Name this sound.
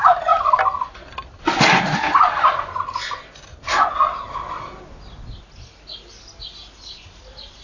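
fowl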